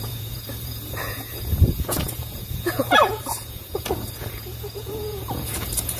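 Boston terrier vocalizing at an inflatable pool toy: one short wavering call about halfway through and a fainter one a second or so later, with a dull thump shortly before.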